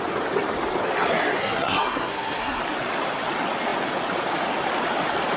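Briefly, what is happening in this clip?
A fast creek running high with snowmelt rushes over rocks in a steady, loud wash of water.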